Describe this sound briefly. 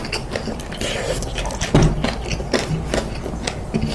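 Close-miked biting and chewing of spicy glazed fried chicken: many sharp crunching clicks with wet chewing between them.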